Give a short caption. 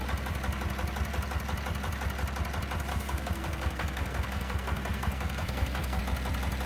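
Single-cylinder diesel engine of a công nông three-wheeler idling with a steady, regular knocking chug.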